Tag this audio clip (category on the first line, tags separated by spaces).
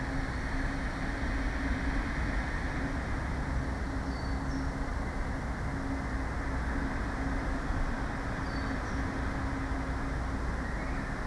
Soundscapes > Nature
modified-soundscape natural-soundscape alice-holt-forest artistic-intervention data-to-sound field-recording nature weather-data Dendrophone sound-installation raspberry-pi phenological-recording soundscape